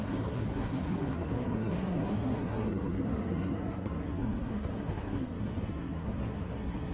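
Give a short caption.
Freight cars of a long CSX manifest train rolling past close by: a steady rumble of steel wheels on rail, with clickety-clack as the wheels cross rail joints.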